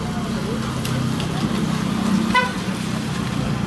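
A vehicle horn gives one short toot about two and a half seconds in, over a steady low engine hum and street background.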